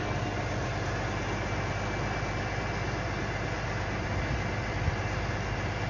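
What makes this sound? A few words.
vehicle engine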